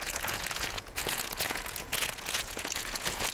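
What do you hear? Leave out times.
Plastic courier mailer bag crinkling and rustling as it is handled and opened by hand, an irregular run of sharp crackles.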